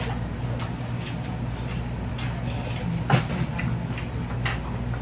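Eating sounds at close range: chewing and small irregular clicks of chopsticks and spoons against dishes, with one louder click about three seconds in, over a steady low hum.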